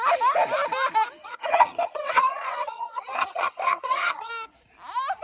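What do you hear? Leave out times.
Young children laughing hard in fits of high-pitched, quick repeated laughs.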